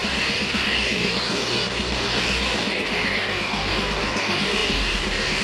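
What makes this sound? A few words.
RC truck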